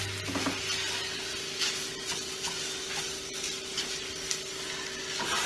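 Ground beef frying faintly in a nonstick skillet as a spatula stirs and breaks it up, with light scrapes and ticks against the pan, over a steady hum.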